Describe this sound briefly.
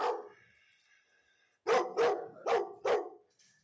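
Pit-bull-type dog barking loudly at close range in a shelter kennel.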